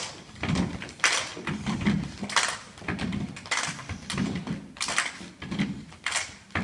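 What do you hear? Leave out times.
A group of children doing rhythmic body percussion: crisp claps in unison alternating with low thuds on the stage floor, in a slow steady beat.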